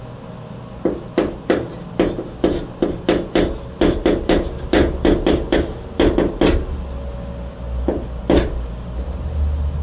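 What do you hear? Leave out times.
Chalk in a holder writing on a green chalkboard: short taps and scratches, one for each stroke, coming in quick clusters as characters are written, with brief pauses between them.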